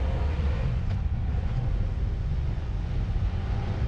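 Motorcycle riding along a road at steady speed: a constant low rumble of the engine and wind rushing past the helmet camera.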